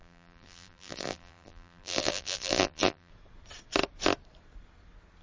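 Cordless drill boring a pilot hole into pallet-wood boards of a beehive box, run in several short trigger bursts with its motor whining up each time.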